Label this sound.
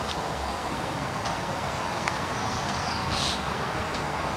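birds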